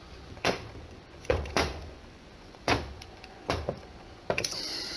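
Steel forceps clicking against the metal automatic tension of a Willcox & Gibbs sewing machine while working at its stiff twist lock: six sharp metallic clicks, irregularly spaced.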